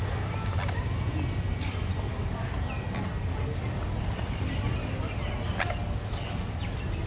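Steady low outdoor rumble with a few short, sharp bird calls scattered through it, the clearest about five and a half seconds in.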